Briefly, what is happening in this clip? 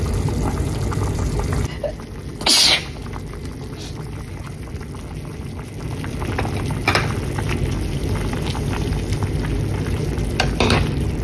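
Pork and vegetable soup bubbling steadily at the boil in a stovetop pan.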